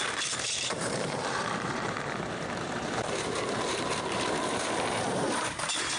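Skateboard wheels rolling on rough parking-lot asphalt, a steady gritty rumble, with sharp wooden clacks of the board about half a second in and again near the end.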